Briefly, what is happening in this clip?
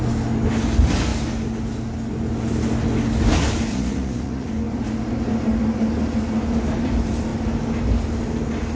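ADL Enviro 200 single-deck bus running: a steady engine drone with a few short knocks and rattles.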